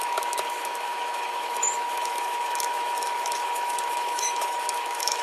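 Silicone spatula stirring and scraping a ricotta and egg mixture in a stainless steel mixing bowl: soft scrapes and small clicks against the metal, over a faint steady tone.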